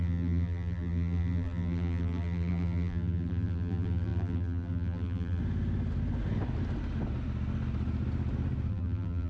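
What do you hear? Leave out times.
Honda Africa Twin's parallel-twin engine idling steadily.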